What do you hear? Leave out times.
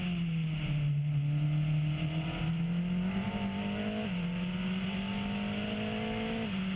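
Formula Renault single-seater's engine heard on board, pulling up through the gears with quick upshifts, each one a sharp drop in pitch.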